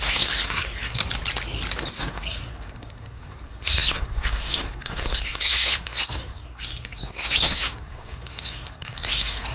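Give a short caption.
European starlings splashing in a bird bath in repeated bursts, with chirping calls among the splashes.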